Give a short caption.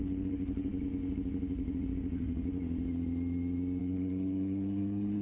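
Motorcycle engine running under way, heard over low wind rumble.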